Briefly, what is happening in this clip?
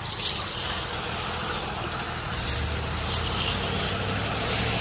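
Several short scrapes of a small rake through wet leaf muck over running water.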